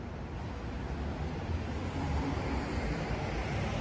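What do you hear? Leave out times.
Road traffic noise from passing vehicles.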